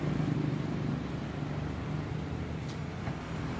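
Street traffic: a steady low engine rumble from vehicles on the road.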